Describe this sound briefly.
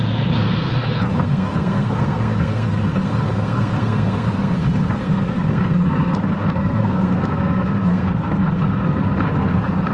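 F-2500 racing hydroplane's engine running flat out at steady high revs, heard from a camera mounted on the boat's deck, with hiss from wind and spray over it.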